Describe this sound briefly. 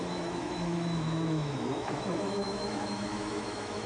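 Bissell PowerForce upright vacuum cleaner running as it is pushed over a thick shag rug: a steady motor hum with a high whine on top.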